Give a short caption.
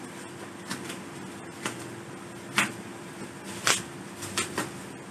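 Small scissors snipping and a plastic-wrapped, taped parcel crinkling as it is cut open: irregular sharp clicks and crackles.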